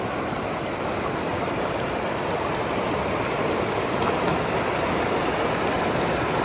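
Shallow river running over rocks: a steady rush of flowing water.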